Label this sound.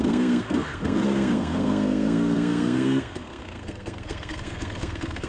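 dirt bike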